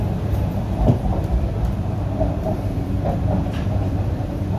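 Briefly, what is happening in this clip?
MTR Q-Train metro car heard from inside the cabin while running: a steady low rumble of wheels on rail.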